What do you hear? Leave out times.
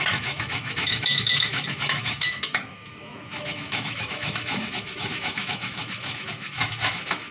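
Fresh ginger being grated on a stainless-steel hand grater: rapid back-and-forth rasping strokes, stopping for short pauses now and then.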